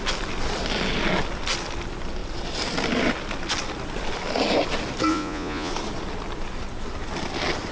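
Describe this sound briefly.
Good King Henry seed heads being stripped off their stalks by hand. The stems and leaves give a run of short, irregular dry rustles and crackles, and seeds and bits of leaf drop into an enamel bowl.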